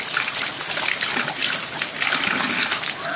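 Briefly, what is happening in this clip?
A rooster crowing several times.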